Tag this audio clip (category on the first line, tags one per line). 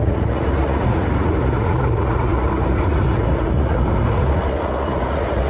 Sound effects > Vehicles
flying
helicopter
engine
propeller
chopper
overhead